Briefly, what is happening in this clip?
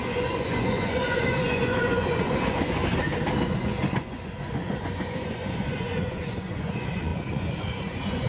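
Cars of a CSX garbage freight train rolling steadily past a grade crossing, the steel wheels squealing against the rail over a continuous rumble.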